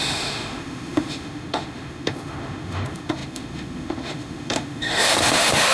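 A few light clicks, then about five seconds in a cordless drill-driver runs hard, driving a non-plug screw straight into the tiled wall without a plastic anchor.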